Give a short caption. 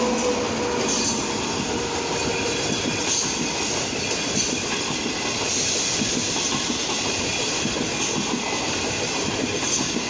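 Passenger train of 25T coaches behind an SS8 electric locomotive running past on the track, its wheels rumbling and clattering over the rail joints.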